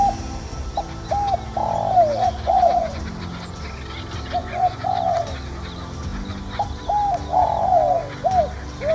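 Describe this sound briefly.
Doves cooing.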